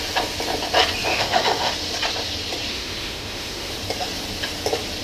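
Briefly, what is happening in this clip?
Sliced onions sizzling in oil in a kadhai, with a spoon stirring them and now and then scraping and knocking against the pan.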